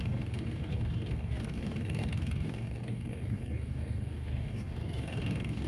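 Car cabin noise while driving slowly over a muddy, potholed dirt road: a steady low rumble of engine and tyres on the rough surface.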